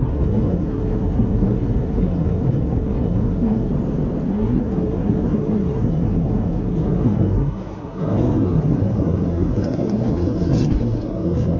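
Fishing boat's engine running, a steady low hum that dips briefly about seven and a half seconds in.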